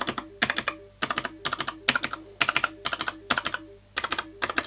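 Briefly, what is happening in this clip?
Typing on a Cherry MX 2.0S full-size mechanical keyboard with tactile Cherry MX Brown switches: fast runs of slightly damped key clicks, broken by a few short pauses.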